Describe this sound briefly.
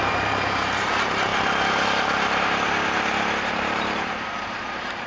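Heavy diesel road vehicle engines: a steady low idle.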